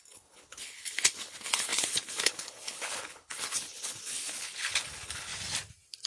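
Paper store ad circular rustling and crinkling as its pages are handled and turned, starting about half a second in.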